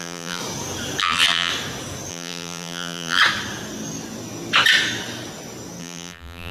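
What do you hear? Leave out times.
Wild parrots calling.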